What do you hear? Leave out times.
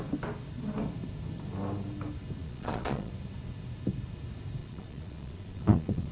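Wooden door opening.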